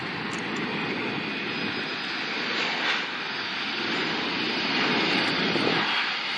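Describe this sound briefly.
Boeing 737 jet engines at takeoff power, a rumble and hiss that thins out as the airliner lifts off and climbs away.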